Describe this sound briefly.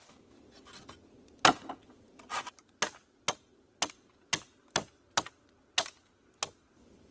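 One knock.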